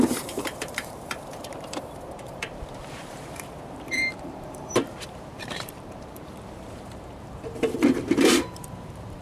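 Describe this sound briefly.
Metal clanks and knocks from a homemade ammo-box wood stove as its round door is opened, firewood is pushed in and the door is shut and latched.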